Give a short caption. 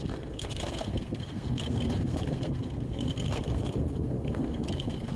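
Bicycle riding over a dirt and grass trail: a steady tyre and frame rumble with frequent small rattles and clicks, and wind buffeting the microphone.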